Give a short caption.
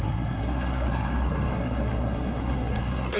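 Tractor engine running steadily, heard from inside the cab.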